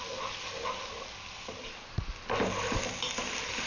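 Diced carrot, potato, onion and red lentils sizzling in hot oil in a nonstick pot while being stirred with a wooden spoon. The spoon scrapes through the vegetables and knocks against the pot a couple of times about two seconds in, after which the sizzle grows louder.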